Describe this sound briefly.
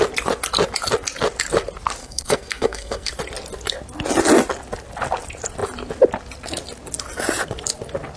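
Close-miked eating sounds: spicy vermicelli noodles being slurped and chewed, with frequent short crunches and wet mouth clicks and a few longer, louder slurps.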